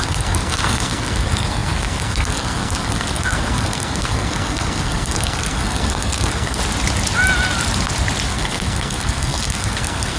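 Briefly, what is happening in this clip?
Steady autumn rain hissing.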